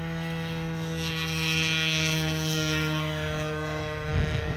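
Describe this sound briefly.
Brand-new OS 55 AX two-stroke glow engine with a Pitts muffler, in an RC aerobatic plane, on its break-in run.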